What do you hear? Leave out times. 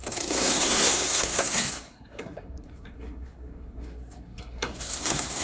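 Knitting-machine carriage slid across the needle bed, knitting a row.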